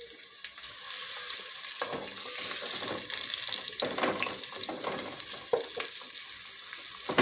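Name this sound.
frying onions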